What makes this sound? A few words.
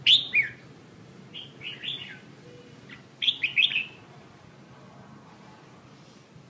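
songbird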